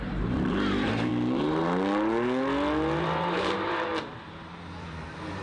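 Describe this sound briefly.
Sports car engines accelerating hard, the revs climbing and dropping back with each upshift several times over.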